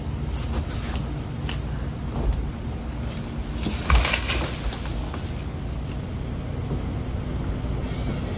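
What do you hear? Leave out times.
Outdoor city ambience: a steady low background rumble.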